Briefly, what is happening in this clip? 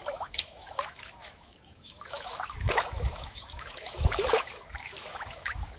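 Small wind-driven waves lapping faintly and irregularly against a muddy shoreline, in small splashes and trickles.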